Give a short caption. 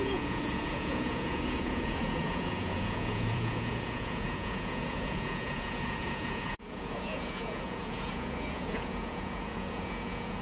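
Fire engines' diesel engines idling amid roadside traffic noise.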